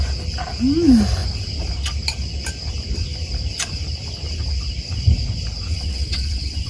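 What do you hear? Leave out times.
Night insects chirring steadily in one continuous high trill.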